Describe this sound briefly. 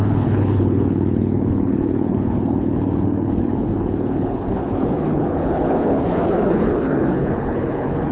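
Road traffic noise on a busy road.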